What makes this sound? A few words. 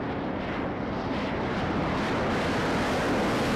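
jet aircraft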